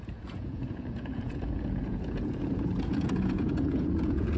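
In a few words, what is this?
rumble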